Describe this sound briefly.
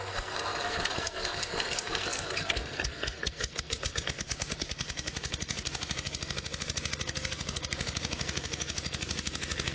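Small diesel engine driving an irrigation water pump, running steadily.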